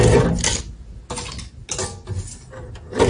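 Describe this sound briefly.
Irregular rubbing, scraping and light knocking from hands working with small objects on a tabletop, in short strokes that come and go.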